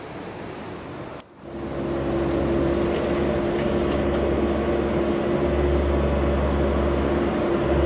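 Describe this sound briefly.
Water rushing over a weir with wind on the microphone.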